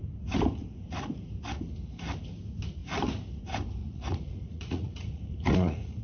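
6mm Creedmoor switch barrel being screwed by hand into a Terminus Zeus rifle action, metal threads giving light clicks and scrapes about twice a second as it turns, with one louder knock about five and a half seconds in.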